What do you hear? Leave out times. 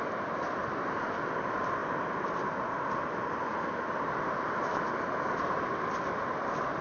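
Steady, even roar of ocean surf breaking along a sandy beach.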